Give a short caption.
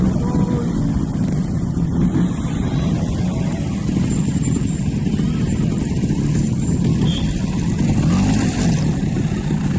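Trials motorcycle engine running at low revs with short bursts of throttle.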